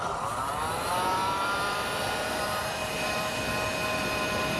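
Handheld electric heat gun switched on with a click, its fan motor spinning up over about a second into a steady whine over the rush of blown air.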